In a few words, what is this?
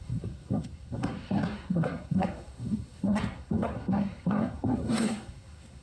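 paper pulp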